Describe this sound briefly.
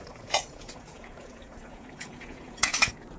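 Steel kitchen utensils clanking: a steel ladle knocking against a steel kadai and a steel container being handled. There are a handful of sharp clanks spread out.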